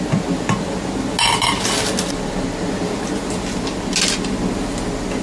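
Metal fork clinking against a glass bowl of melted chocolate: one sharp clink a little over a second in and a fainter one about four seconds in, with soft scraping between.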